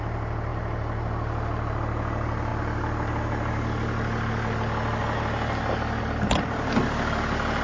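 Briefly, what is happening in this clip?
Hino Liesse II's 1HD straight-six diesel idling steadily.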